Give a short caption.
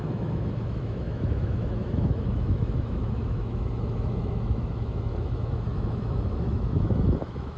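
Diesel tractor engine idling with a steady hum, under the broad rumble of two Boeing C-17A Globemaster jet transports flying overhead.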